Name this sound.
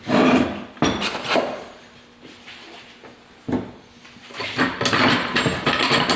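hammer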